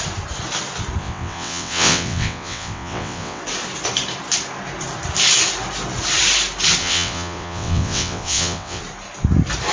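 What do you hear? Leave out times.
Cardboard strips being handled and pressed into place on a worktable as a tray's sides are glued together: irregular rustling and scraping with a few light knocks.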